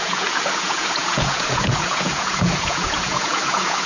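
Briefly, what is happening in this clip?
Shallow mountain creek running steadily over rocks.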